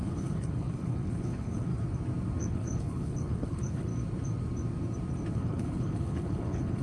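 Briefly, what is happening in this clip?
Steady engine and airflow noise inside the cabin of an Airbus A330 airliner on final approach, a deep even rumble with faint steady whining tones above it.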